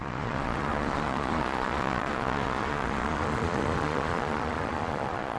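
Steady outdoor street ambience with the even rush of road traffic, fading in at the start.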